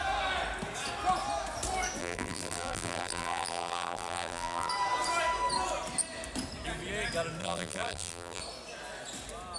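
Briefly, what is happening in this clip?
Voices and shouts of players echoing in a large gymnasium, with occasional sharp thuds of dodgeballs striking the hardwood floor.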